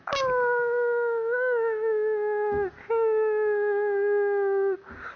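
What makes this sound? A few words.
howl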